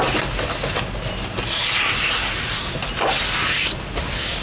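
Pages of a thick-papered hardback coloring book being turned by hand: paper rustling and sliding, with a longer swish about two seconds in and a shorter one a second later.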